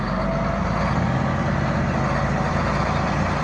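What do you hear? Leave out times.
John Deere 8295RT tracked tractor's diesel engine running steadily as the machine drives past on its rubber tracks and turns away.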